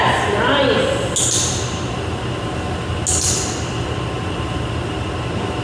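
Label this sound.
room hum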